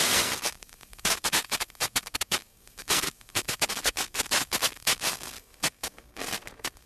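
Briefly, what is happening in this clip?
Steady hiss and static from the RC crawler's onboard microphone, carried over its 5.8 GHz analog FPV transmitter, typical of a weak analog radio link.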